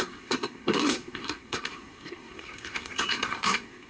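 Key working the lock of a steel cash box and the metal lid being opened: a run of sharp metallic clicks and knocks, the strongest about a second in and a quick cluster near the end.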